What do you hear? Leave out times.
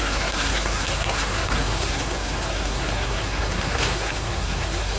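A saucepan of water at a rolling boil, bubbling steadily, with scattered splashes and light knocks as vegetables and meat are dropped in.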